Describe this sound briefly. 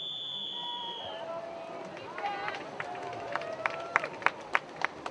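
Starting signal for a mass triathlon swim start.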